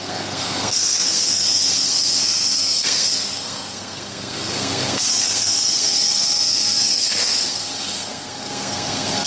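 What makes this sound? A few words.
bag machine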